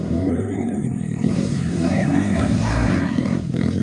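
Motorcycle engine running on the move, its pitch rising and falling several times as the throttle is opened and closed.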